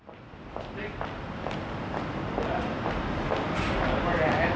Church Ln, Belfast, UK - Church Lane
Recording in front of two bars which are now closed/closing (Bullitt - closed and Bootleggers - closing), at Bootleggers they were removing outdoor terrace fencing, multiple tools being used (hammers, drills, etc…), and a few passerby. Beginning of Lockdown 2 in Belfast.